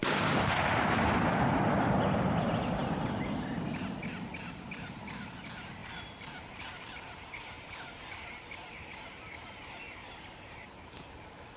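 A single rifle shot at a wild pig: a sharp crack, then a long rolling echo that fades over several seconds. A few seconds after the shot, a bird starts calling in a rapid, evenly spaced series of about three calls a second, stopping near the end.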